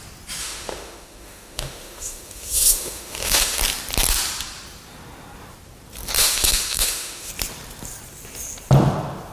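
A hand-twisted salt grinder crunching over wet watercolour paper in two short bursts of sharp clicks, then a single thump near the end.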